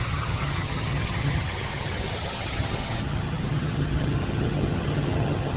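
Heavy ocean surf breaking, a steady hiss of water mixed with wind rumbling on the microphone; the low rumble grows louder about halfway through.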